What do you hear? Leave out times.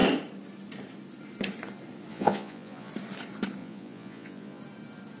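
Scattered light knocks and clicks of handling.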